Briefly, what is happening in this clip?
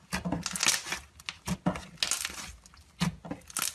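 Clay slime being kneaded, folded and pressed by hand, giving irregular sticky crackles and small pops.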